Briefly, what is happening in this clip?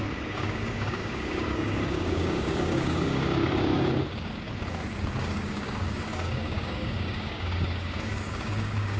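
Metal lathe running: a steady mechanical hum with a thin steady whine.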